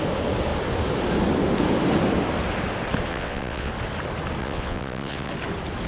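Shallow surf washing in over the sand around the ankles, with wind buffeting the microphone; the wash swells about one and a half seconds in and then eases.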